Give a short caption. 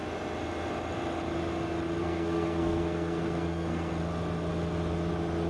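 John Deere 1025R compact tractor's three-cylinder diesel engine running at a steady speed as the tractor drives across the lawn.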